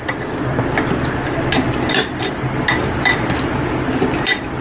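Metal spoon clinking against a glass bowl while a chopped peanut chaat is stirred: about eight sharp, irregular clinks.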